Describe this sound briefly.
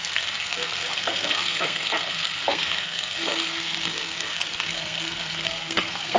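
Sliced shallots, green chillies and curry leaves sizzling steadily in sesame oil in a clay pot while being sautéed, with a wooden spatula now and then knocking and scraping against the pot's side as it stirs.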